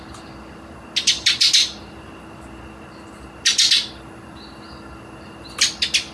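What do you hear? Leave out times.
Eurasian tree sparrows chirping.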